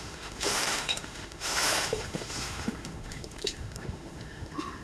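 Water sloshing and trickling in a metal wok full of small sausages, with a few light clinks and ticks.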